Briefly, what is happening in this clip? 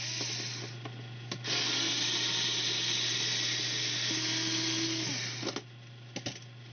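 Cordless electric screwdriver running in bursts, backing screws out of a heated plastic headlight housing.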